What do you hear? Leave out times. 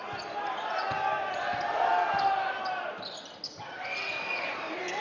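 Live basketball game sound: the ball bouncing on the hardwood court during play.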